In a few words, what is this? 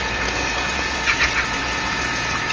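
ambient hum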